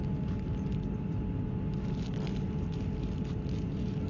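Airliner cabin noise in flight: a steady low rush with a constant hum. Light crinkling of plastic sachets being handled is heard faintly on top.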